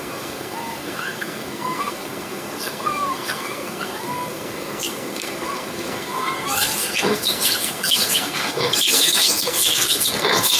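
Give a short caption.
Baby long-tailed macaques squeaking.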